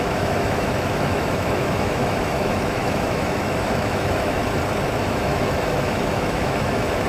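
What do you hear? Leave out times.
Steady cockpit noise of a Boeing 737 Classic on final approach: an even hum of engines and airflow with a constant low tone.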